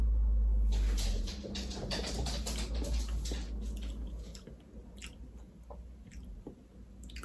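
A person taking a mouthful of porter from a pint glass and swallowing, then wet lip-smacking and tongue clicks while tasting it, coming thick at first and thinning out over the next few seconds.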